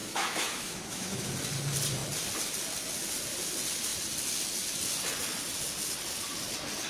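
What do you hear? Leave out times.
CNC gantry machine's spindle cutting a steel plate.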